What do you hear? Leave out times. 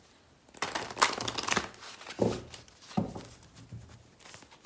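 A deck of tarot cards being shuffled by hand: irregular soft flicks and taps of the cards.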